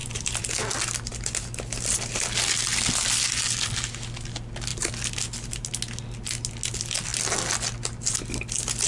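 Foil trading-card packs crinkling as they are handled and torn open by hand, with dense crackling that is thickest around the middle.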